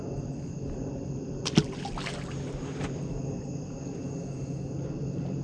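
Steady high chirring of night insects over a low steady hum, with a few sharp clicks and a knock about two seconds in.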